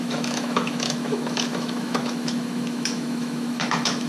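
Hand socket ratchet clicking in scattered, uneven strokes as a 13 mm bolt is backed out, with a few sharper metal clinks of the tool near the end.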